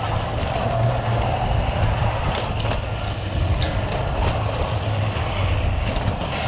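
Zip coaster trolley rolling along its overhead steel rail, a steady rumble mixed with wind rushing over the microphone as the ride moves downhill.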